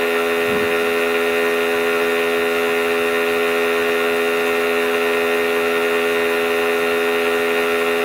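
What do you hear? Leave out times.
Steady electrical hum: a buzzy mains-type drone made of many even tones that holds unchanged throughout.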